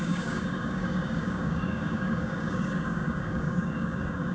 Sound effects > Vehicles
final bus 26
bus, finland, hervanta